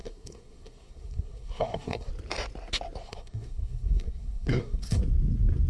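Bicycle rolling over a cobblestone walkway: the bike and its handlebar camera mount rattle and clink sharply at irregular moments, over a low rumble that grows louder as the bike picks up speed.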